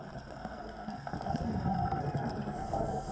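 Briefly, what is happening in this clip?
Underwater sound of a scuba diver's regulator breathing.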